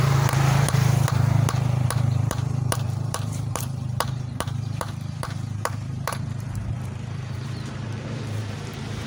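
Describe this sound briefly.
Claw hammer tapping a metal bolt into a grey slab.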